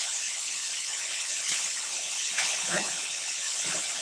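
Computer mouse clicking a few times, faint and short, over a steady hiss of microphone noise.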